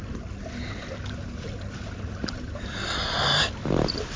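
Outdoor ambience on the water: a steady low rumble of wind and water, with a few light clicks and a dull knock about three and a half seconds in.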